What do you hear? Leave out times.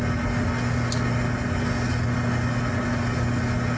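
A steady low mechanical hum with an even background rush, unchanging throughout.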